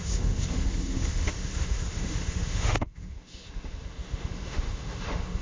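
Off-road vehicle driving along a rough dirt trail: a steady low rumble of engine and tyres. About two and a half seconds in there is a sharp click, the sound drops away briefly, then the rumble picks up again.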